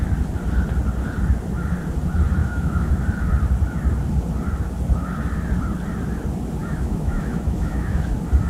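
Crows cawing over and over, their calls overlapping, above a low, steady rumble.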